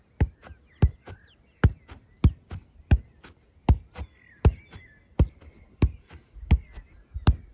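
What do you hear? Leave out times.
A football being juggled with the feet.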